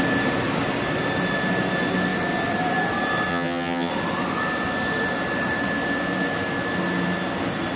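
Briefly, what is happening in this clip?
Haas VF6 vertical machining centre running through a cycle.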